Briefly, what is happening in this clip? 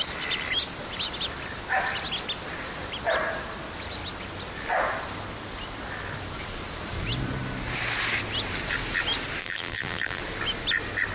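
Mallard ducks and ducklings calling: a few scattered high peeps early on.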